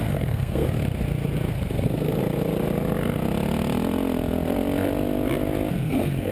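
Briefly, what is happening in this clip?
Dirt bike engine heard from on the bike while racing a motocross track, revving up and dropping back again and again as it accelerates and shifts through the gears.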